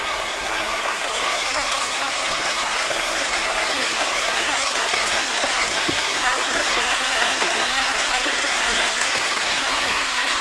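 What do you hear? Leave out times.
Steady rush of running water from a stream.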